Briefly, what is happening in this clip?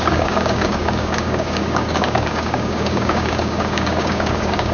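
Raindrops tapping irregularly on a hard surface close by, over a steady hiss of rain, with a low steady hum underneath.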